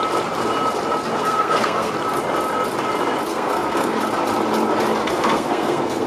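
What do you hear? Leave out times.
Steam locomotive approaching under power, its exhaust beating in rapid, even beats over a steady hiss of steam.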